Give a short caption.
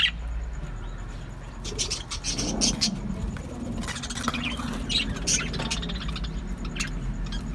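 Budgerigars chirping.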